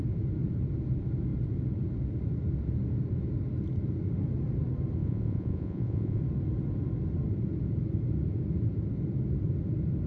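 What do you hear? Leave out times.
Steady, loud rumble of a jet airliner heard from inside the cabin: turbofan engines and airflow during the descent on approach, with a few faint steady whining tones above the low roar.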